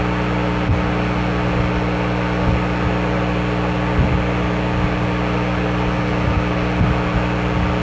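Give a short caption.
Steady low hum made of several fixed pitches.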